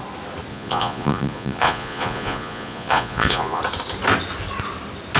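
A handful of faint, scattered clicks and knocks, spread unevenly over a few seconds, over a low background murmur.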